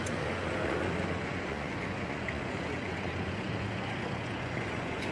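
Steady street traffic noise with a low engine hum running under it.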